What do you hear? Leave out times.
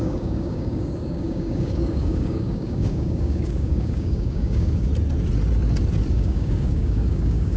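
Jet airliner cabin noise heard from a window seat.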